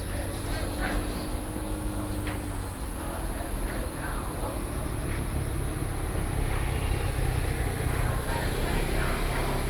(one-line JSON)
{"title": "wugu, New Taipei City - Soldiers running cries", "date": "2012-07-03 17:42:00", "latitude": "25.08", "longitude": "121.43", "timezone": "Asia/Taipei"}